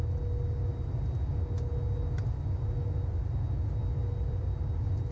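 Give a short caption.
Airbus A321neo in flight, heard inside the cabin by the wing: a steady low rumble of engines and airflow with a constant hum on top.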